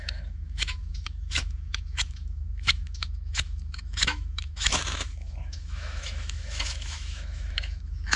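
A knife spine scraped down a ferrocerium rod to throw sparks onto wood-shaving tinder: a run of short, sharp scrapes and clicks, with a few longer scraping strokes around the middle and near the end.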